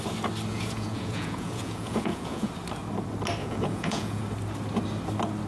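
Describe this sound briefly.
Ratchet wrench with a 10 mm socket clicking in quick runs as the ignitor's mounting bolts are tightened, with scattered clinks and knocks of tools and metal parts.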